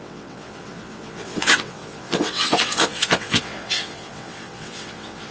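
Handling noise from the opened metal set-top box and a screwdriver: a quick run of clicks and knocks, loudest in the middle, with a few faint ticks near the end.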